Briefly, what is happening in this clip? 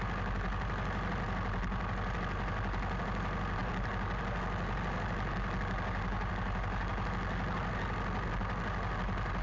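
Loud, steady engine drone, idling evenly with no change in speed.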